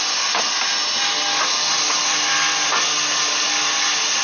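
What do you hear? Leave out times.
Tilting-table log saw (Wippsäge) with its circular blade cutting through oak beams: a loud, continuous high whine and rasp whose pitch sags each time the blade bites into the wood, over several cuts, with an occasional sharp click.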